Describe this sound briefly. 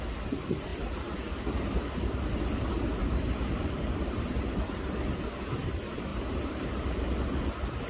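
Steady low rumble and rushing noise of a river cruise boat under way: engine drone mixed with water noise.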